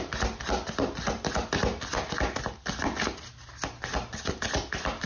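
A deck of oracle cards shuffled by hand: a quick run of crisp card-on-card clicks and flicks, with a brief break about halfway.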